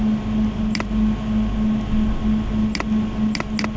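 Computer mouse button clicking four times, single sharp clicks at uneven intervals, the last two close together, over a steady low hum.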